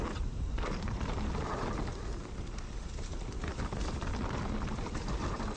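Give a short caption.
Wind rushing over the microphone and the rumble and rattle of an e-mountain bike riding over a trail. The noise swells and falls, with sharp knocks here and there.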